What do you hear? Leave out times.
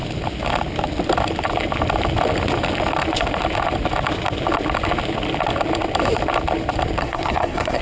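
Bicycle ridden along a bumpy dirt woodland trail: dense, irregular rattling and clicking as the bike jolts over the ground, over a steady low rumble of tyre noise.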